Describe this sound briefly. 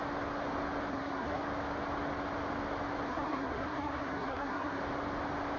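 Steady background hiss with a constant low hum underneath, unchanging throughout, with no other sounds.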